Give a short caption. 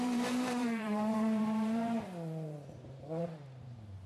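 Tuned rear-wheel-drive Volvo rally car engines revving hard. The pitch climbs and drops again and again through gear changes and lifts.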